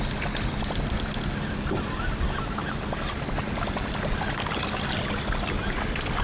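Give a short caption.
Lake water lapping and slapping against a fishing boat's hull under a steady low hum, with scattered light clicks and ticks from the anglers' baitcasting reels and gear as bucktails are reeled in.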